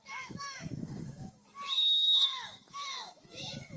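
Young children shouting and calling out during play, with one short, loud whistle blast about halfway through.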